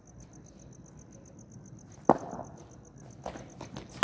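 A sharp knock about two seconds in, then a cricket ball struck hard off a bat near the end, with a few lighter clicks between. Insects chirp steadily in the background, about eight pulses a second.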